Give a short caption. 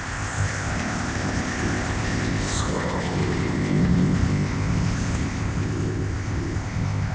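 City road traffic passing on the street below, with engine and tyre noise from cars and a bus.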